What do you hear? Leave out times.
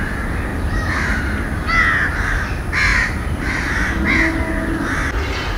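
Crows cawing over and over, many short calls scattered through, over a steady low rumble.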